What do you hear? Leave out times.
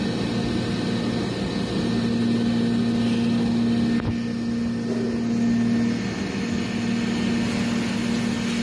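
Mikron VCE 500 vertical machining center running a program with its spindle turning: a steady machine hum with a strong steady tone that breaks off briefly and comes back several times.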